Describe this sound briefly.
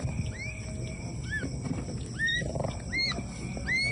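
Newborn kittens mewing.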